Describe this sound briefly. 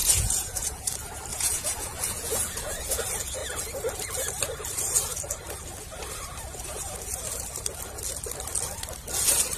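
Guinea pigs moving about and nibbling the food just put in for them: a steady scatter of small rustles and crisp clicks.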